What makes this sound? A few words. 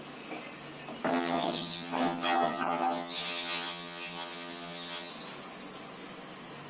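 spoon and pan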